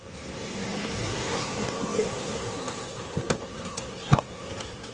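A car, here a black SUV, driving up and coming to a stop, with engine and tyre noise and a low hum early on. Near the end there are a few sharp clicks.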